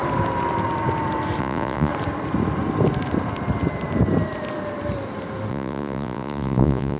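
Electric bike riding on wet pavement: the motor's whine slowly falls in pitch as the bike slows, over wind on the microphone and the tyres on the wet surface, with a few light knocks from bumps.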